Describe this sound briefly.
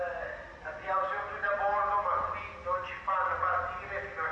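A person talking almost continuously, with short pauses.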